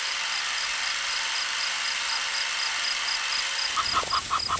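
Steady high hiss of background ambience; about four seconds in, a fast, regular series of short chirping calls begins, about five a second.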